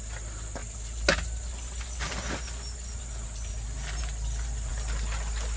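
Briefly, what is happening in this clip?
Outdoor ambience with insects chirring steadily at a high pitch. A low rumble gets louder past the midpoint, and there are a couple of sharp clicks.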